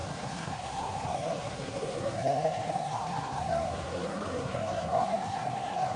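A siren wailing, its pitch sweeping smoothly up and down about every two and a half seconds, three times over.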